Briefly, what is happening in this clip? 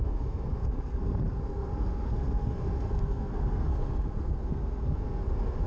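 Steady road noise of a vehicle driving along a paved highway: a continuous low rumble from the tyres and engine, with a faint steady hum above it.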